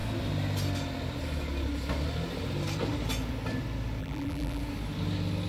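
Diesel tractor engine running under load as it hauls a trolley heaped with soil, its pitch shifting up and down. A few sharp knocks come about one, three and three and a half seconds in.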